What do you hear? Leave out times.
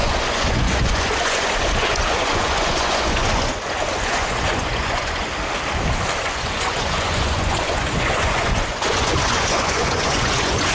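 Gusty wind buffeting the microphone over waves washing against a boulder shore, with a few light clicks.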